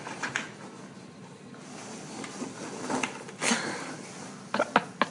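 Foam packing peanuts rustling and shifting as a small dog burrows through a box full of them. There is a louder rustling burst about three and a half seconds in and a few sharp short sounds near the end.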